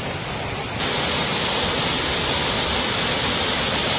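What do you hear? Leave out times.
Water pouring down a man-made rock waterfall: a steady rushing hiss.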